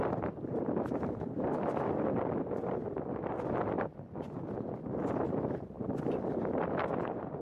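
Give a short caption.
Wind buffeting a helmet-mounted camera's microphone in gusts that swell and drop, with scattered small clicks.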